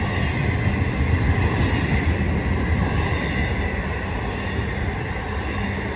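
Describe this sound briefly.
Florida East Coast Railway double-stack intermodal freight train rolling past.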